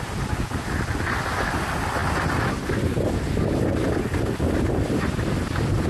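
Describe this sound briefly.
Wind rushing over the microphone together with the hiss of skis sliding on packed snow.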